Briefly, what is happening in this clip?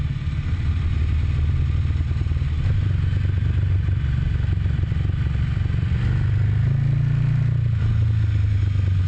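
A motorcycle engine running under way, its pitch rising and falling as it accelerates and eases off through bends.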